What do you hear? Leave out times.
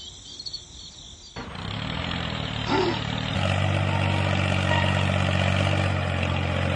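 Tractor engine running steadily.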